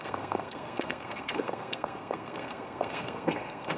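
Footsteps of two people walking on a paved surface: irregular steps a few times a second, the loudest about a second in.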